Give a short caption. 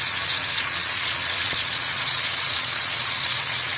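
Tomato wedges frying in hot oil in a pan, giving a steady sizzle.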